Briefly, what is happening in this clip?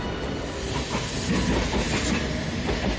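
Rail vehicle rumbling.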